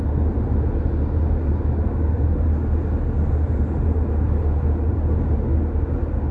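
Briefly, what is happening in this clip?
Steady low rumble of a car driving on an expressway: tyre and wind noise.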